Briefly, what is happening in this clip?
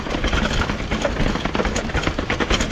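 Mountain bike rattling over a rough trail, with wind rushing over the camera microphone: a steady rush dotted with clicks and knocks.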